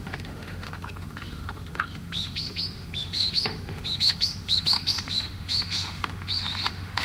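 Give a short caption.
Birds chirping in a quick run of short, falling calls over a steady low hum.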